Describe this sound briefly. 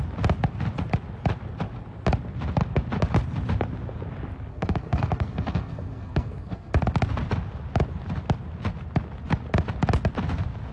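Aerial fireworks bursting in quick succession.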